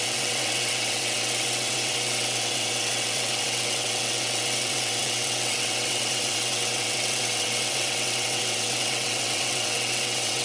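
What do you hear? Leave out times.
Steady hiss of the lathe's coolant mist spray.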